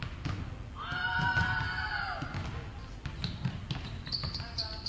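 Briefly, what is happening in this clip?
Several basketballs bouncing irregularly on a hardwood gym floor in a large gym, with players' voices.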